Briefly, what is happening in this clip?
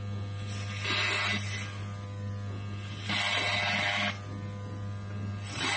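Corded electric hair clippers buzzing steadily.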